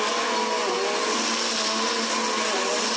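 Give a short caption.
Bagless upright vacuum cleaner running on carpet, picking up crunchy debris. Its motor whine dips in pitch now and then as it is pushed.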